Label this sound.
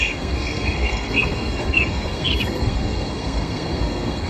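bird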